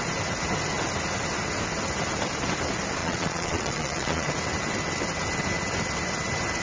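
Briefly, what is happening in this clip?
Steady aircraft engine and wind noise heard from aboard, a constant rush with a faint high whine running through it.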